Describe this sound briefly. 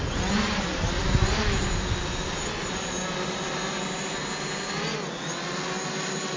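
DJI Mavic Pro quadcopter's propellers whining in flight, the pitch gliding up and down as it manoeuvres.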